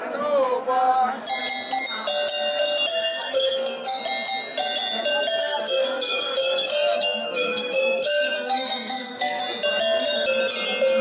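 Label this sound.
cowbell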